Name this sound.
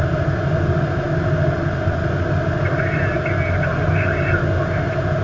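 airliner cockpit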